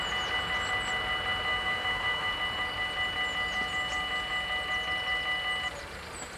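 Dutch AHOB level-crossing warning bells ringing steadily with a gently pulsing level while the barriers rise, then cutting off abruptly about six seconds in as the crossing clears. Faint bird chirps can be heard throughout.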